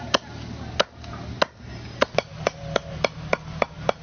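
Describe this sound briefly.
A large knife chopping boneless chicken breast on a wooden chopping block to mince it. A few separate chops come first.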